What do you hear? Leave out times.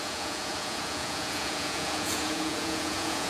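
Electric freight train approaching: a steady rumble and hiss of wheels on rail, growing steadily louder as it nears.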